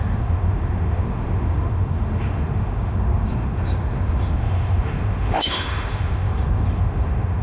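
Golf driver tee shot: a single sharp, ringing crack of the clubhead striking the ball about five and a half seconds in. Birds chirp on and off throughout.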